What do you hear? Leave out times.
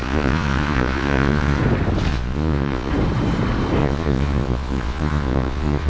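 Wind buffeting an action camera's microphone on a moving bicycle, mixed with road and traffic noise.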